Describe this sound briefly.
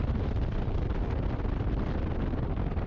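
Steady wind rush buffeting a motorcycle rider's camera microphone while riding, with engine and road noise underneath.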